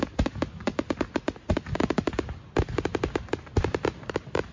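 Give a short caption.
Fireworks finale.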